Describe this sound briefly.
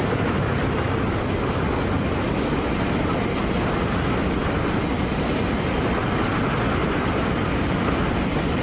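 Ducati Scrambler Sixty2 motorcycle cruising at a steady speed during its break-in, its engine running under a constant rush of wind noise on the rider's microphone.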